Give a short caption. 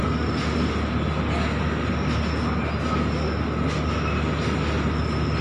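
Freight train wagons rolling past at speed: a steady rumble of wheels on rails.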